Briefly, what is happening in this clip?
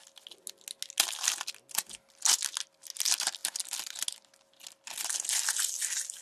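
Foil trading-card pack being torn open and crumpled by hand.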